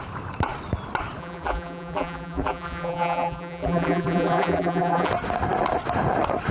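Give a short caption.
A stake being driven into the ground.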